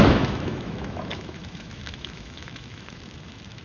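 A loud explosion boom that hits suddenly and dies away over about two seconds, followed by scattered crackles.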